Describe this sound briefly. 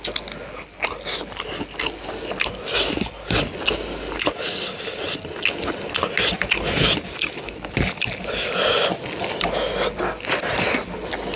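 Close-up eating sounds: wet chewing, smacking and crunching of rice and chicken curry eaten by hand, with many sharp mouth clicks.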